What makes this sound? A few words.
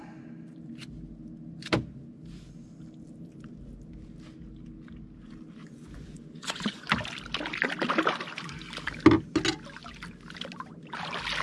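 water splashing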